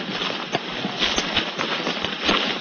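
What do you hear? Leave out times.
Soft scattered clicks and knocks, a dozen or so at uneven intervals, over a steady background hiss.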